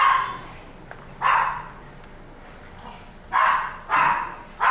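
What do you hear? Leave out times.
A dog barking: about eight short barks at uneven intervals.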